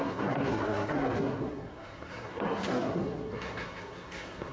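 Chalk tapping and scraping on a blackboard in a few separate short strokes as a word is written and then underlined.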